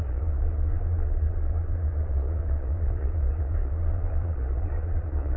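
Distant rail yard ambience: a steady low rumble of diesel locomotives at work, with no distinct bangs or squeals standing out.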